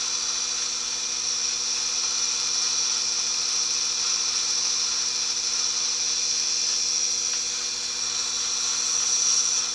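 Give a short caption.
Small electric motor running steadily with a buzzing hum and a high hiss.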